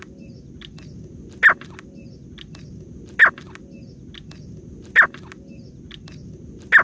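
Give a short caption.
Caged grey francolin (teetar) calling: a few short notes.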